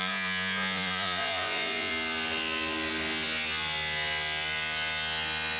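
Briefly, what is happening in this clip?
Cordless angle grinder grinding the steel of a pickup's B pillar, its motor whine bending up and down in pitch as it is pressed into the metal.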